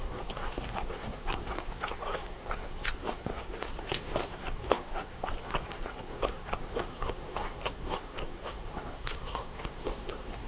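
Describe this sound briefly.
Close-miked eating: steady chewing and crunching of spicy stir-fried squid and pork belly with glass noodles and raw green pepper, full of small wet mouth clicks.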